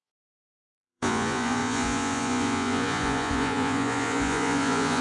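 Chevy S10 drag truck doing a burnout: engine held at high, steady revs with the rear tyres spinning. It starts abruptly after about a second of silence and drops away sharply near the end.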